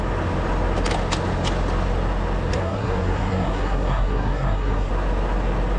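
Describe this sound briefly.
Truck being driven on the road: steady engine and road noise.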